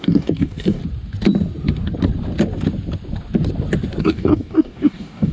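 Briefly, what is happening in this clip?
A small bass flopping on a boat's carpeted deck.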